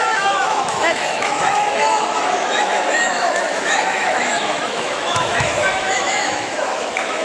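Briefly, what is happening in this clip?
Many overlapping voices of spectators and coaches calling out during a wrestling bout, with scattered thumps.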